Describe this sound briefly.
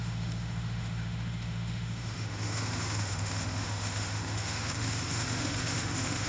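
John Deere 3020 tractor's four-cylinder engine running steadily under load while it pulls a disc harrow through the field.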